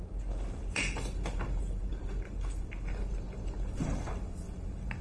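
A metal spoon clinking and scraping against a stainless steel bowl while soaked soybeans are scooped out. There is a sharp clink about a second in, a duller knock around four seconds in, and a few light clicks near the end.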